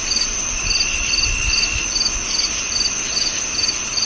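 Insects chirping in an even rhythm, about two short high chirps a second, over a steady high-pitched hum and a low rumble; a second steady tone drops out about two seconds in.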